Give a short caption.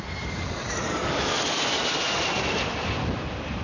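Twin-engine jet airliner with gear down passing low overhead on landing approach.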